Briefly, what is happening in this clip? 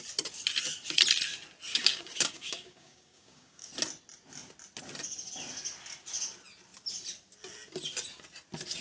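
Thin aluminium wire being handled and twisted by hand.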